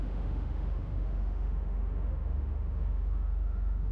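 Fishing charter boat under way at speed: a steady, loud low engine rumble, with rushing water from the wake.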